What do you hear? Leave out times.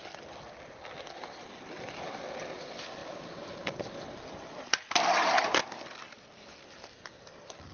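Skateboard wheels rolling on concrete, broken by sharp clacks of the board striking the ground several times.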